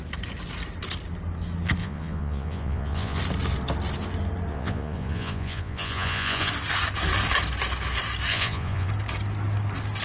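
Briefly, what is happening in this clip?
Hands breaking up a whole trout cooked under salt on a foil-lined tray: crinkling of the aluminium foil, with tearing and squishing of the cooked flesh and skin.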